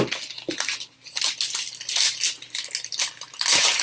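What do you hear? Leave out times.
Foil trading card pack wrappers being torn open and crinkled by hand, in four bouts of crackling with short pauses between, along with the cards inside being handled.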